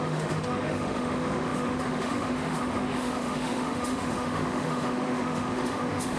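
Wire drawing and ribbing machine running: the gearbox-driven drawing capstan and line give a steady mechanical hum with a few constant tones, and faint ticks now and then.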